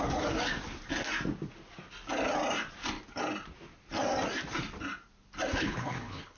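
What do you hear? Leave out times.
Whippets play-fighting, growling and barking in short, irregular bursts.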